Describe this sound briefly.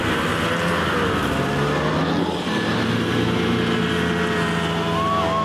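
Several Ski-Doo snowmobiles running as they ride along a trail one after another. The engine pitch rises and falls with the throttle.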